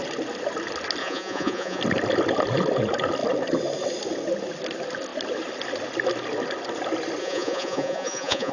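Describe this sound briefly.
Steady, continuous water noise with no speech, fluctuating in level throughout. A few brief faint high tones sound now and then.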